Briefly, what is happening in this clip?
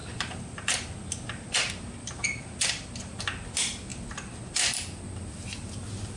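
Scattered light metal knocks.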